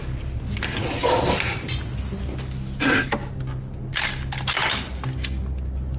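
Low steady drone with a man's ragged, breathy gasps, then two sharp clicks a little after the middle, the second the louder.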